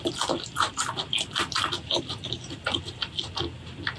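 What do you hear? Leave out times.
Close-miked human chewing and eating: a steady run of quick mouth clicks and smacks.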